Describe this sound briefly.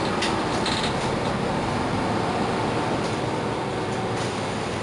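Mercedes-Benz Citaro C2 city bus running with a steady engine drone and road rumble.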